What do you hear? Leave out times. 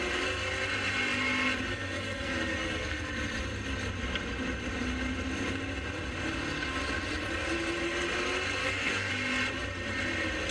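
Pro Late Model race car's V8 engine running at racing speed.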